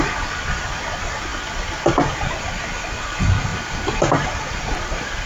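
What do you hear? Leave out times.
Computer mouse button clicking.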